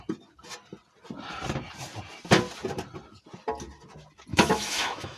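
Strained breathing and effort noises while a rubber exhaust hanger is forced off the rear silencer, with scattered short knocks and rubbing of metal and rubber. A louder rush of noise comes about four and a half seconds in.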